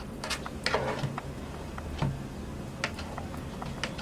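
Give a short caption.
Small kitchen knife cutting boiled potatoes into chunks.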